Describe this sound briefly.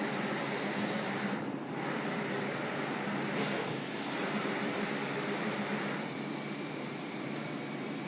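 Automatic door spray painting machine running: a steady hiss of spraying over a steady motor hum.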